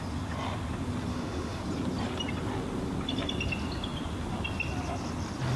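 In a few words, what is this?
birds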